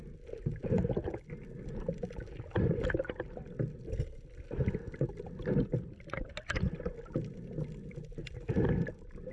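Muffled underwater sound through a waterproof camera housing: a low rush of water with irregular swishing surges about once a second and a few sharp clicks.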